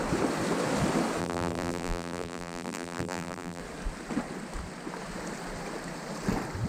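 Small sea waves washing over a rocky shore ledge, with wind buffeting the microphone. A few short knocks sound through the wash.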